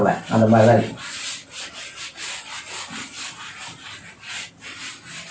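Cloth wiping chalk off a blackboard: faint, dry rubbing in a series of short back-and-forth strokes.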